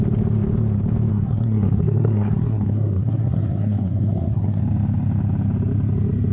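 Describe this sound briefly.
Motorcycle engine running steadily under way.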